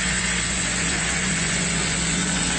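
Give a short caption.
Steady, loud high-pitched drone of cicadas, with a safari vehicle's engine idling low and steady underneath.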